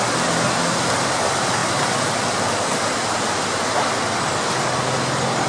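Water of the Soča river rushing in a steady, even hiss.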